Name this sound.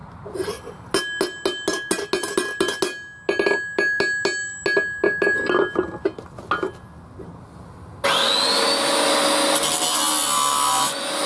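angle grinder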